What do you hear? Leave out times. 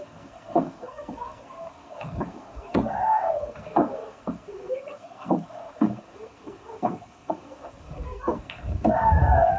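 A man working out with a medicine ball, with short voice-like sounds of effort, scattered knocks and thuds throughout, and stretches of low rumble.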